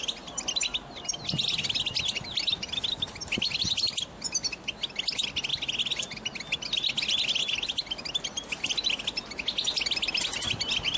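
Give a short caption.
Female European goldfinches twittering: a dense, continuous run of rapid high chirps. This is the soft chattering call of hens in breeding condition, used to set a male goldfinch singing.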